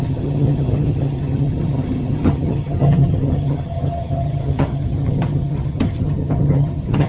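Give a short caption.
Heritage railway train running along jointed track.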